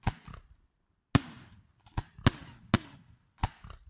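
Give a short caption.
Aerial firework shells bursting in a steady run of sharp bangs, each trailing off in a rolling echo.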